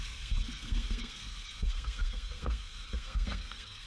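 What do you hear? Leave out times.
Hailstorm: a steady hiss of hail and rain coming down on parked cars and pavement, with many sharp clicks of single hailstones striking.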